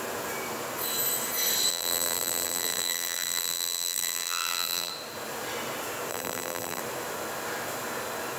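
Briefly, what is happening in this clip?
Bomar ALU 400 aluminium-cutting saw sawing through a rail profile.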